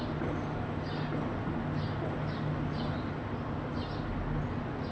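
House sparrows chirping: short, high, falling chirps repeated irregularly, over a steady low hum.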